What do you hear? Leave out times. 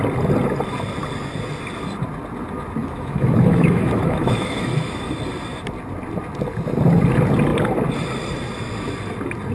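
Scuba diver breathing through a regulator underwater.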